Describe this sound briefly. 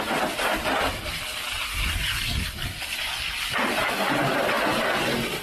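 Water jet from a car-wash hose wand hissing as it sprays against a mud-caked car's side panels and wheel, washing the mud off.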